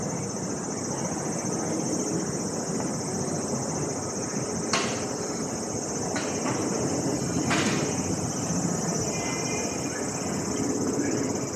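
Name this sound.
cicada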